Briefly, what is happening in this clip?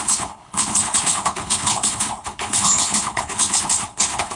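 Rapid clatter of typing keys.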